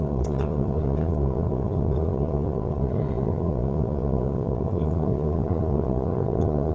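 Steady low background noise, a room-tone hum with a few faint soft ticks.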